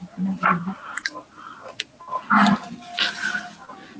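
A few faint sharp clicks: two in quick succession just over a second in, and one more at two seconds, with faint low voice sounds between them.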